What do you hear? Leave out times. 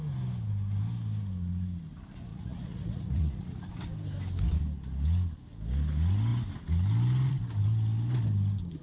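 Jeep engine driven off-road, revving up and dropping back again and again: about eight throttle blips with short lulls between them.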